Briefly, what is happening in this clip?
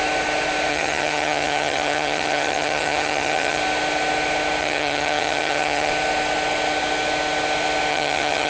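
Hot air rework station blowing onto the board to melt the solder under the iPhone 7 audio IC: a faint, steady hiss over a steady electrical hum.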